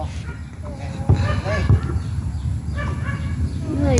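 Men's voices calling out in short bursts, with two sharp thumps a little over half a second apart about a third of the way in.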